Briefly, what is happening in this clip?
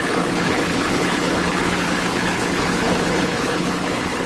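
Clausing 5902 variable-speed lathe running without cutting: a steady motor and drive hum made of several held tones.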